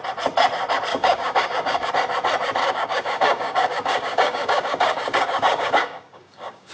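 Coping saw cutting through a walnut knife-handle block in rapid, even back-and-forth strokes, its fine blade rasping through the wood. The sawing stops about six seconds in.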